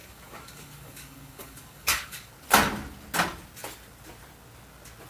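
Split firewood pieces thrown into a horse trailer, landing with three loud wooden knocks a little over half a second apart and a lighter one just after.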